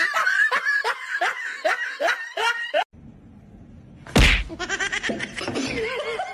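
Quick, repeated laughter-like calls, then after a cut one sharp smack about four seconds in, followed by more laughter.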